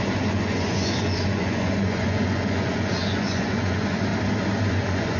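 A steady low mechanical hum over a faint even hiss, unchanging throughout.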